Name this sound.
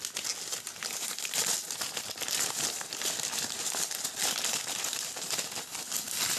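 paper bag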